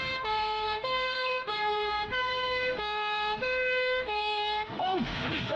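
Two-tone police siren switching back and forth between a higher and a lower note about every half second, stopping about a second before the end.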